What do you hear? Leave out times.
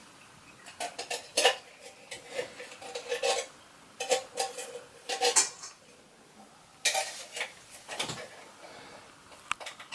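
Metal kitchenware clinking and clanking irregularly at a stainless-steel sink as an opened tin of hot dogs is handled and drained, some knocks ringing briefly.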